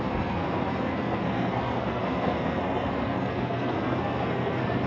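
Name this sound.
aircraft engine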